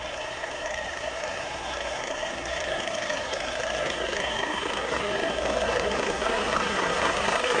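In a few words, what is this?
truck engine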